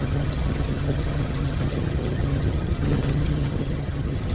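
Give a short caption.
DKW Vemag Belcar's two-stroke three-cylinder engine running as the car drives, heard from inside the cabin together with road noise.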